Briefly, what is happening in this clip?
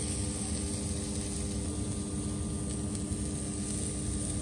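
Steak sizzling on a hot flat-top griddle as its edges are seared, under a steady mechanical drone with a constant hum.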